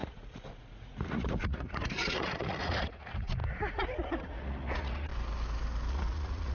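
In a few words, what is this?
diesel engine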